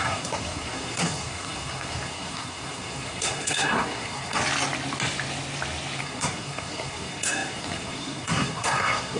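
Slotted metal spatula clinking and scraping against a stone-coated frying pan as banana pancakes are lifted out of hot oil, about ten sharp irregular clinks with the loudest near the end. A faint steady sizzle of deep-frying runs underneath.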